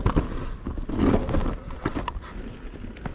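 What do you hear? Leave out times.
Mountain bike ridden down a steep, rooty enduro trail: tyres rolling over dirt and roots, with repeated sharp knocks and rattles as the bike hits roots and bumps.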